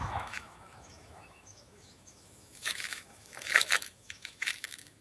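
Footsteps crunching over dry rubble and debris, a few steps in the second half. A single low thump right at the start.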